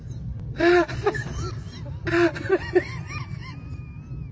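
Snickering and stifled laughter from passengers, with a high, thin wavering voice sound in the second half, over the steady low rumble of a moving train carriage.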